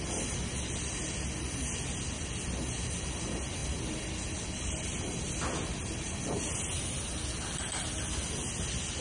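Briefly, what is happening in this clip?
Gas torch burning with a steady hiss while it heats small steel brackets for bending.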